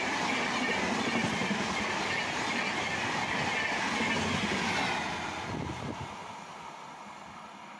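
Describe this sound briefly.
Electric locomotive horn sounding: a fainter blast.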